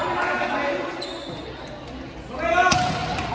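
Volleyball match play in a reverberant gym: one sharp smack of a hand on the ball about two and a half seconds in, with players and spectators shouting around it.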